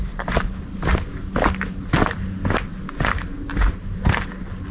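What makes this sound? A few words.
footsteps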